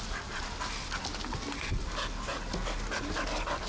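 Dogs panting hard and fast in quick, uneven breaths during a scuffle, with one sharp thump about two seconds in.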